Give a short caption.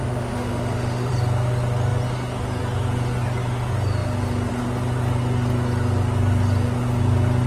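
Small engine of a grass-cutting machine running steadily at an even speed.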